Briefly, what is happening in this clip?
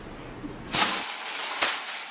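Wire shopping carts rattling and clanking as one is pulled free of a nested row.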